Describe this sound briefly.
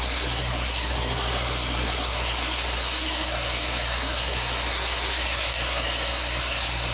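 Tractor diesel engine running flat out under heavy pulling load, a steady deep drone.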